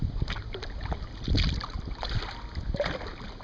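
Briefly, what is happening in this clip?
Kayak paddle strokes.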